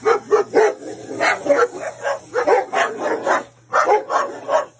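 Dog barking rapidly and repeatedly at a snake, in runs of several quick barks with short pauses between them.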